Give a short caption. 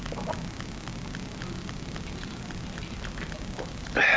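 A man gulping cold carbonated cola straight from a can.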